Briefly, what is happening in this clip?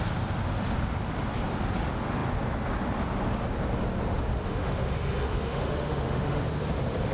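Lorries and vans driving past close by, engines and tyres running steadily.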